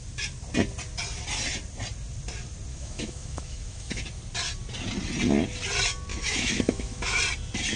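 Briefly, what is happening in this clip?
Seeds sizzling with a steady hiss in hot oil in a large iron kadhai.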